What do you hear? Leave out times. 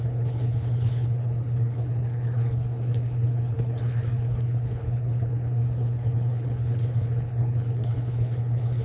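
Gravity-feed airbrush spraying paint at low pressure in short hissing bursts, about eight of them.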